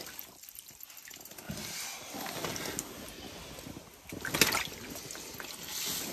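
Water sloshing and splashing in an ice-fishing hole as a freshly landed lake trout thrashes and a hand works in the slushy water, with a sharper splash about four seconds in.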